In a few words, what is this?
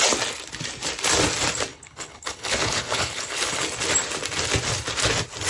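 plastic bag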